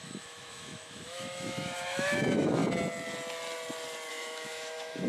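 Electric radio-controlled Cub model airplane's brushless motor and propeller whining in a close low pass, rising a little in pitch and loudest about halfway through. The motor cuts out shortly before the end, and bursts of rough noise follow.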